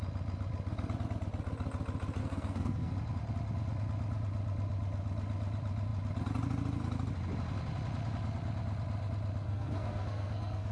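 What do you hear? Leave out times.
Cruiser motorcycle engine running steadily at low speed, a low pulsing rumble as the bike rolls slowly along, heard from the rider's seat.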